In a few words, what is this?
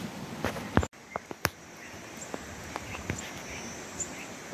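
air rifle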